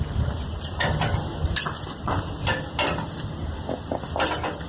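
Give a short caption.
Puppies moving about on a blanket over a hard floor: scattered, irregular light clicks and taps.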